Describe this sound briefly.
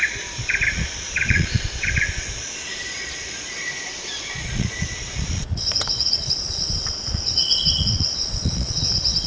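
Outdoor birdsong.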